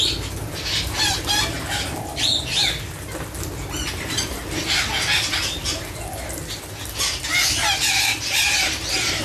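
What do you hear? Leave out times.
A large flock of parakeets chattering and screeching continuously, with bursts of wing flapping as birds take off and land.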